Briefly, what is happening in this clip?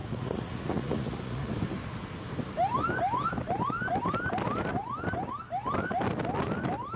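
Road and wind noise inside a moving car.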